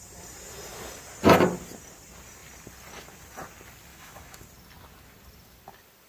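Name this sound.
gunshot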